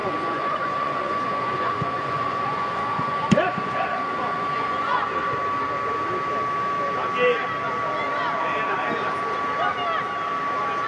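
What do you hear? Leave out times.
Steady machine hum with a constant high tone, typical of the inflation blowers of an air-supported sports dome, under scattered high-pitched shouts of children playing football.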